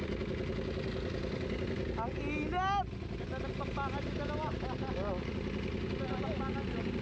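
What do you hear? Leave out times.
Ducati Panigale V4 Speciale's V4 engine idling steadily in neutral while stopped.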